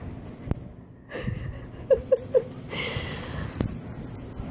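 Small dog making quick noises while playing at a slipper: three short high sounds in quick succession about two seconds in, then a breathy huff, with a click near the start.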